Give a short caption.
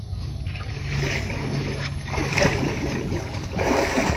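Water splashing and sloshing around a boat moving on water.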